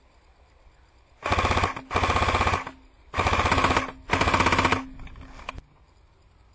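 Airsoft electric rifle firing four short full-auto bursts in two quick pairs, starting about one and a half seconds in, each a rapid, even clatter of shots lasting under a second.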